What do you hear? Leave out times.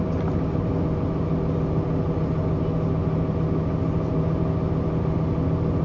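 Cummins ISC straight-six diesel of a 2002 Blue Bird CS bus running steadily under way, heard from inside the passenger cabin.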